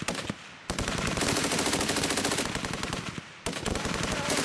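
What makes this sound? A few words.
machine gun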